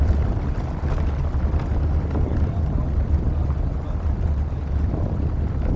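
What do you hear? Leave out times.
Pickup truck driving on a dirt road, heard through wind buffeting a roof-mounted camera's microphone as a steady low rumble and rushing noise.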